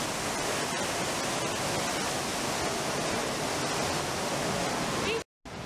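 Water falling down an artificial rock-wall waterfall, a steady hiss of splashing spray. It breaks off briefly about five seconds in and comes back a little softer.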